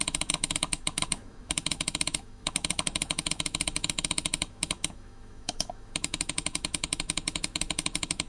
computer mouse clicking
office, mouse, clicking